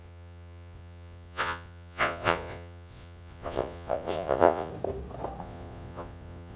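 Kitchen utensils and containers being handled: a run of sharp knocks and clatters, some briefly ringing, bunched from a couple of seconds in to about two-thirds through, over a faint steady hum.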